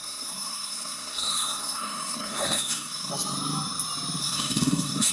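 Hot air rework gun blowing steadily onto a laptop motherboard to desolder a shorted capacitor: a steady rushing hiss with high whining tones. Near the end a rapid, pulsing high sound starts.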